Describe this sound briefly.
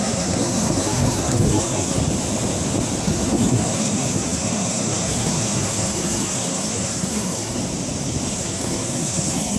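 Heavy Pacific storm surf breaking and washing over a rocky beach: a steady, low rush of crashing waves.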